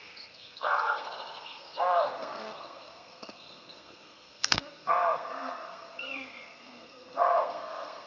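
Two Siberian roe deer bucks barking at each other from cover, about five short, hoarse barks a second or more apart: territorial barking between rival bucks. A bird's thin whistles come in twice, and there is one sharp click about halfway through.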